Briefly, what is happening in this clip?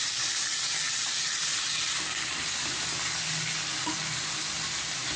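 Paneer cubes, green capsicum and onion sizzling in a little oil in a nonstick pan while being stirred with a wooden spatula. It is a quick sauté to keep the capsicum crunchy.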